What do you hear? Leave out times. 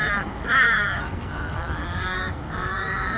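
A crow cawing in two runs of repeated calls, each caw falling in pitch.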